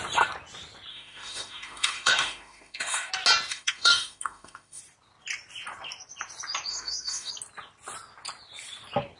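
Stainless steel plates clinking and scraping as rice is mixed and eaten by hand, with a few sharp clinks in the first half. A bird chirps a quick run of high notes past the middle.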